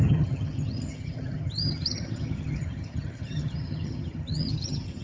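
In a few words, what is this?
wind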